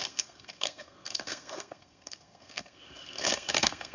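Plastic cellophane wrapper of a Panini Prizm football card cello pack crinkling and tearing as gloved hands peel it open: a run of small crackles, with a louder crinkle about three seconds in.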